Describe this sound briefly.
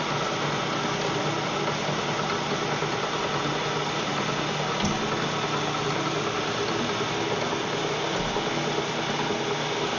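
Milling machine running steadily on a test run after being pressure washed: an even mechanical hum from its motor and hydraulic pump as the hydraulically driven table traverses.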